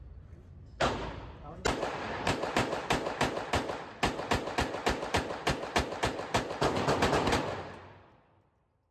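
Semi-automatic pistol fired in a mag dump, emptying the magazine: two single shots, then a fast string of about four shots a second that stops near the end. Each shot echoes off the walls of the indoor range.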